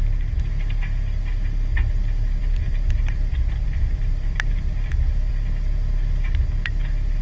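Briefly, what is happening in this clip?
2015 Jeep Wrangler Sport's 3.6-litre V6 running at low revs as the Jeep crawls along a rocky trail.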